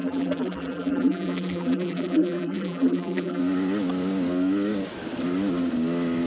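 Beta 300 RR two-stroke enduro motorcycle engine running under constantly changing throttle. Its note rises and falls and drops away briefly several times as the throttle is rolled off and opened again.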